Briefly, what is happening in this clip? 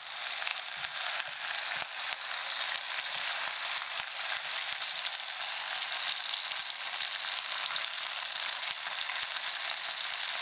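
Pork rib pieces and halved garlic bulbs sizzling in an enamelled cast-iron pot, a steady hiss with fine spattering crackles.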